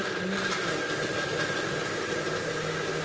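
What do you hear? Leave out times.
Countertop electric blender switched on and running, blending bananas for a milkshake.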